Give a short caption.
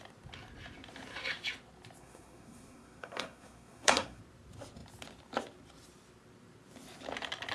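Small plastic gumballs clattering down a toy gumball machine's plastic spiral ramps and dropping into its plastic base, heard as irregular clusters of sharp clicks and knocks.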